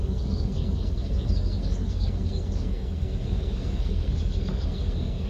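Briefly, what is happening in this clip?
Steady low wind rumble on the microphone, with small birds chirping in quick, high, gliding notes through most of it.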